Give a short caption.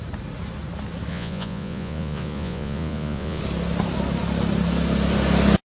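A motor vehicle's engine running.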